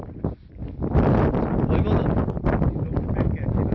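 Wind buffeting the microphone in loud, uneven gusts, with indistinct voices under it.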